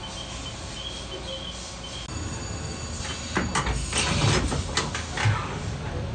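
Haas VF-2SS vertical machining center with a faint steady high whine. About three seconds in comes a burst of sharp clicks and clunks with hissing air, lasting about two seconds.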